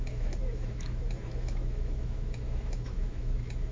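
Computer mouse button clicking unevenly, about nine short sharp clicks over a low steady hum.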